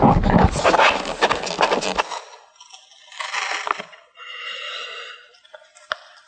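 A plastic scraper pressing and scraping sticky sesame-and-nut nougat flat in a metal tray, with dense crackly scraping. About two and a half seconds in it gives way to a knife slicing through the set nougat block on a wooden board: two quieter cuts and a small tap.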